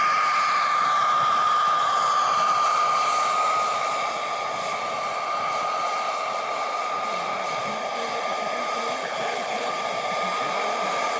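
Radio-controlled scale Huey model helicopter flying low: a steady high whine over a rushing rotor noise, a little quieter from about three seconds in.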